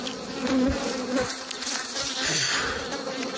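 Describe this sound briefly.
A swarm of wild honeybees buzzing in a steady hum, with scattered short rustles and knocks.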